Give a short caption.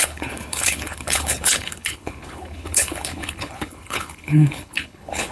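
Close-up eating sounds of boiled shrimp and crab: chewing and biting, with many irregular crunches and wet mouth clicks.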